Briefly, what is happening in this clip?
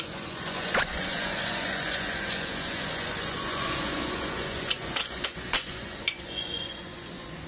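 Steel spanner clinking and tapping against the rear brake stay bolt and nut of a motorcycle's drum brake as the nut is worked loose: a scattering of sharp metallic clicks.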